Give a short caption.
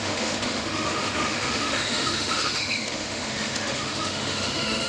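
A tracked drainage trencher and a tractor running steadily under load as the trench is dug and the spoil is conveyed off.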